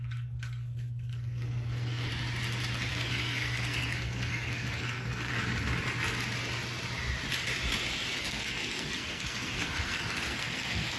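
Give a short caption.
HO scale Thomas & Friends Edward model locomotive running on sectional track.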